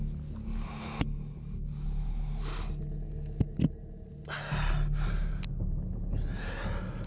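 A person breathing close to the microphone in several audible breaths, with a few sharp clicks and a low steady hum underneath.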